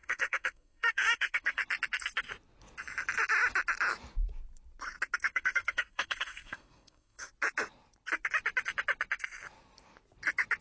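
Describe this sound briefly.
Dolphin chitter.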